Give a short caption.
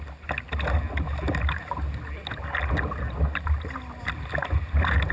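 Jackson Dynamic Duo whitewater kayak being paddled.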